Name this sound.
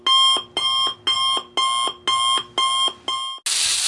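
alarm, car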